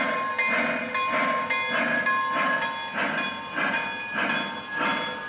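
Lionel O-gauge Pennsylvania CC2 0-8-8-0 model steam locomotive's onboard sound system playing steady, even steam chuffs, about three every two seconds, with a hiss of steam.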